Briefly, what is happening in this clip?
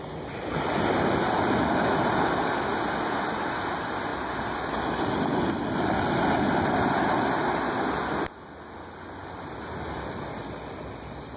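Small waves washing onto a sandy beach.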